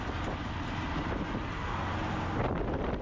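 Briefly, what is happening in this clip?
Auto-rickshaw running along the road, its small engine rumbling steadily under the rush of wind buffeting the microphone through the open side.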